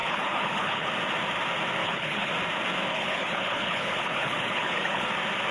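Manufactured-home furnace blower running, with a steady rush of air blowing out of the fresh-air inlet tube into the furnace plenum.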